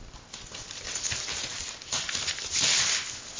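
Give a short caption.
Four-week-old Border Collie puppies playing on newspaper, their paws and tussling making a constant crackly rustle.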